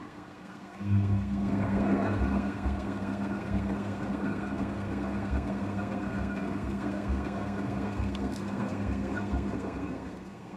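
Daewoo DWD-FT1013 front-loading washing machine running during the cooldown and drain stage of a hot drum-cleaning cycle. A steady motor hum starts about half a second in and stops near the end, with low thumps of water sloshing in the turning drum.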